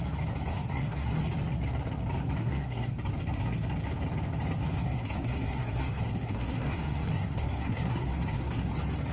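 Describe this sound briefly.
A drag-racing pickup truck's engine idling with a steady low rumble at the starting line.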